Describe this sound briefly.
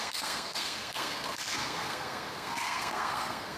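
A small rubber ball being struck by hand and rebounding off a concrete wall during a one-wall handball rally.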